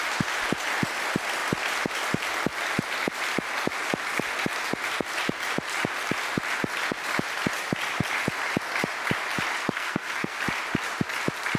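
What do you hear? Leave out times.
Audience applause.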